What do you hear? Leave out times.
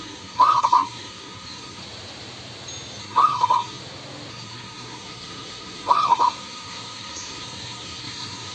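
Zebra dove cooing.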